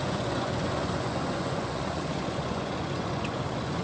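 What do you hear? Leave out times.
Steady engine drone of a wooden fishing boat motoring in from the sea, over a constant wash of noise.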